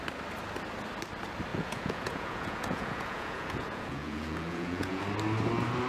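A motor vehicle's engine accelerating, its note rising from about three and a half seconds in, over steady street noise. Scattered light taps of a football being juggled sound throughout.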